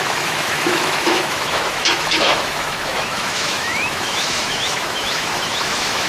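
Steady rushing hiss of flowing water, like a pipe outflow pouring into a pond. A few faint short high chirps come in the middle, likely small bird calls.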